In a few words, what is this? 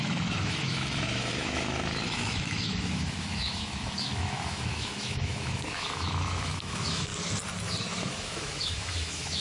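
motorcycle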